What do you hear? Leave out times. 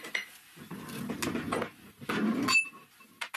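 Steel parts being handled and fitted together on a wooden workbench: a rod, washers, nuts and a bearing-fitted tube clink and knock against each other and the bench in irregular clusters.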